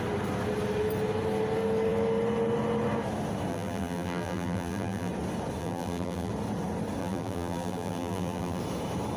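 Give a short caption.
Cabin noise of a PAZ-32054 bus on the move, its ZMZ-5234 V8 petrol engine and drivetrain running.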